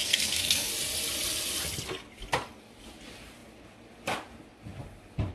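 Kitchen faucet running into the sink as a hand is rinsed under it, shut off a little over one and a half seconds in. A few short knocks follow.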